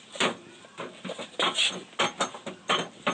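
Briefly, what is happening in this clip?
A child's hands and forearms knocking against the arms of a Wing Chun dummy (mok yan chong).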